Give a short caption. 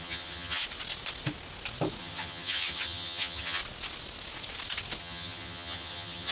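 Green corn husks crackling and tearing irregularly as ears of Silver Queen sweet corn are shucked by hand, with sharp snaps now and then.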